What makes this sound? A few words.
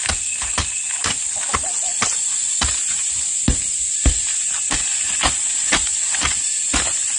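hoe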